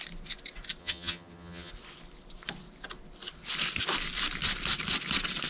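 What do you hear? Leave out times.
Small clicks and scraping of a screwdriver against a Honda GL1500 Gold Wing's front brake caliper as the pad pin cap is fitted, with light rustling of the gloved hands.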